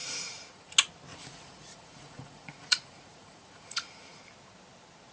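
A short breath out, then three sharp mouth clicks spaced a second or two apart: the lip and tongue smacks of someone tasting a drink.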